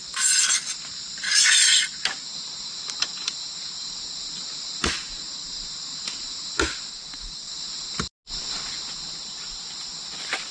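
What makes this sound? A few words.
machete on bamboo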